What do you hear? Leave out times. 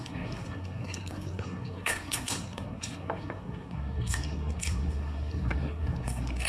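Close-up chewing of braised chicken drumstick adobo, eaten by hand, with many short wet mouth clicks and smacks scattered irregularly throughout.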